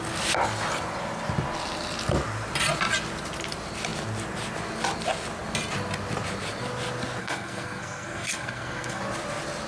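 A chef's knife slices an onion on a wooden chopping board, giving sharp, irregular knocks of the blade against the board every second or so, two of them much louder than the rest.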